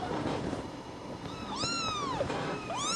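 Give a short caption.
Kittens about three and a half weeks old mewing.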